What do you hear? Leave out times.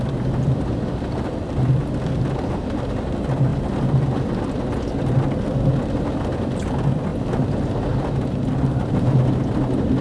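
Norfolk Southern freight train's autorack cars rolling past, their wheels rumbling and clacking on the rails in recurring bursts, over steady heavy rain.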